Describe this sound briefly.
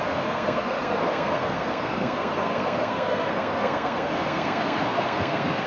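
Fast-flowing river rushing steadily over rocks close by, a continuous noise of moving water.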